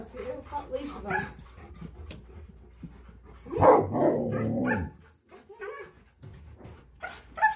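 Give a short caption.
A husky and a malamute whining, yipping and barking in excitement, in several separate bursts.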